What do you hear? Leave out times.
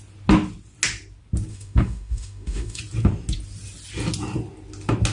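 Irregular clicks and knocks of a utensil against a mixing bowl as cream cheese and powdered sugar are mixed together.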